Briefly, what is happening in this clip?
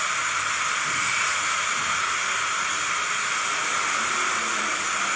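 Steady, even hiss of a rolled ice cream machine's cold plate unit running.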